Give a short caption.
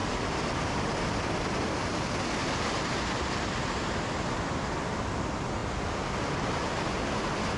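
Small surf waves washing up and draining off a sandy beach, a steady rush of foam and water, with wind buffeting the microphone.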